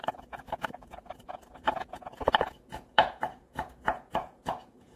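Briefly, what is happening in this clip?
Chef's knife chopping garlic on a wooden cutting board: rapid, uneven knocks.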